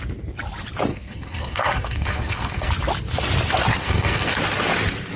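Irregular splashing and sloshing of shallow muddy water as hands and bare feet work through the mud and water hyacinth, louder and busier from about one and a half seconds in.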